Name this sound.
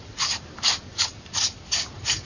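flashlight threads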